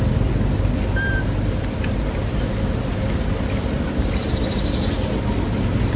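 A bird calling: a run of about five quick, high chirps over a little more than two seconds, with one short whistle-like note before them, over a steady low background rumble.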